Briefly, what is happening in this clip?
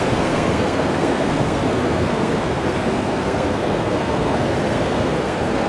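Heavy ocean surf surging over rock shelves and into a narrow sea chasm: a steady, dense rush of breaking and churning water that never lets up.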